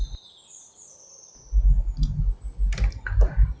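A few scattered laptop key clicks over a low hum, after about a second of dead silence near the start.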